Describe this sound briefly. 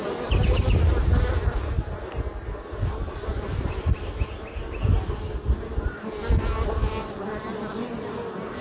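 Honeybees buzzing steadily around the entrance holes of a wooden top-bar hive, with bees coming and going. Bursts of low rumble come and go under the buzz.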